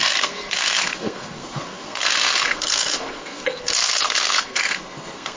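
Camera shutters firing in rapid continuous bursts, six bursts each lasting under a second.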